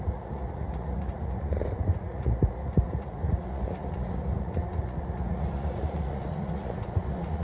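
Steady low road and engine noise inside a vehicle's cab cruising on a highway, with a faint steady hum and scattered short knocks and rattles.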